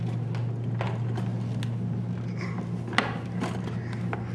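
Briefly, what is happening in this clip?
Scattered plastic clicks and rattles from a baby handling the toys on an activity jumper's tray.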